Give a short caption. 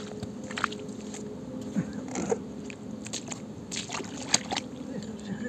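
Footsteps and the handling of fishing gear on a sandy riverbank: scattered soft crunches and clicks over a faint steady hum.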